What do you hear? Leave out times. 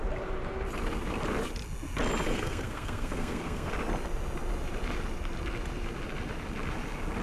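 Steady wind rush and rumble on an action camera's microphone while riding an electric mountain bike on a dirt trail.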